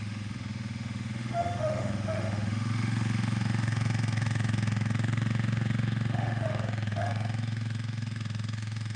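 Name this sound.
ATV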